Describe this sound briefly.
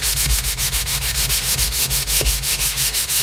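Sandpaper rubbed briskly back and forth along a wooden axe handle in rapid scraping strokes.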